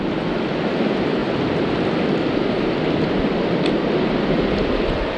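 Steady rush of a shallow, rocky river flowing over stones.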